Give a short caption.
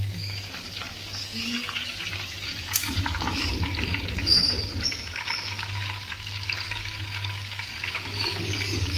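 Battered papaya pieces deep-frying in hot oil, a steady sizzle, with a metal skimmer and tongs clinking and scraping against the aluminium pan as the pieces are stirred and lifted out.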